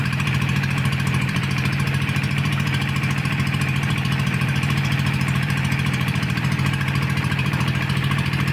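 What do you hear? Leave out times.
Engine of a small wooden motorboat running steadily at constant speed, a fast even putter with a strong low hum.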